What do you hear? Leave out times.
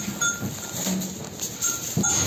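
A ewe and her suckling lamb in a straw-bedded pen, with the ewe pulling hay from a metal feeder. Irregular soft knocks and rustles run through it, over faint high tones that come and go.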